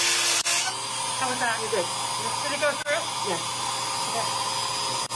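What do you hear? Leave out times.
A small handheld rotary tool with a thin cutting disc cutting through the wall of a copper box: a steady high-speed whine whose pitch shifts as the disc bites.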